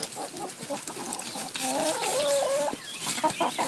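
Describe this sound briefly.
A flock of hens clucking and squawking, with many short overlapping calls and scattered short, sharp clicks.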